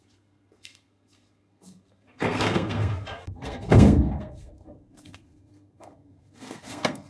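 Handling noise as the camera and its microphone are picked up and moved: rustling from about two seconds in, a heavy thump about three and a half seconds in, and a few faint clicks near the end.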